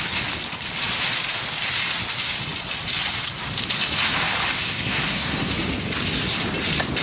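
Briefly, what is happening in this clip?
Wind buffeting a camcorder's microphone as the skier holding it skis downhill: a steady rushing noise with a low rumble.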